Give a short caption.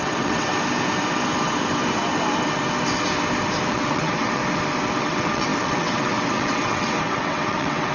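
Truck-mounted concrete boom pump's engine running steadily at constant speed while the boom is worked, with a few faint clicks.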